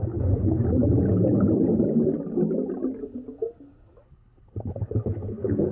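Scuba diver's exhaled breath bubbling out of the regulator underwater: a low gurgling rumble lasting about four seconds, a short quiet gap, then a second exhalation starting about four and a half seconds in.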